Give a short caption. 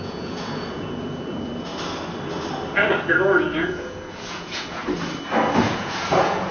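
Indistinct voices echoing in a large hall, mixed with the sounds of a KONE glass elevator ride.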